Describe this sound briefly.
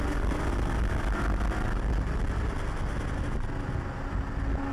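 Race car engine running hard through the gears.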